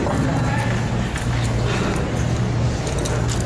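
Hall ambience with a steady low electrical hum, faint voices in the first moment and a few short, light clicks and taps.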